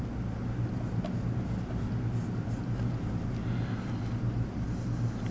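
Steady low hum with scattered faint clicks and light scratches of a stylus tapping and stroking a pen tablet while drawing.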